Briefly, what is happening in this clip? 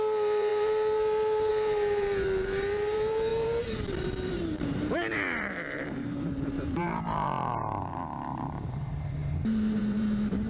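A 2008 Kawasaki Ninja ZX-6R's inline-four engine revs hard on a launch from a standstill.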